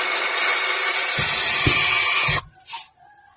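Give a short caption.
Barn owl chicks hissing.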